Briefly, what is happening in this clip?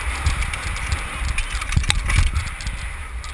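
Wind buffeting a helmet-mounted camera's microphone on a fast downhill mountain-bike run, with the bike's tyres on dirt and grass and the bike rattling over bumps.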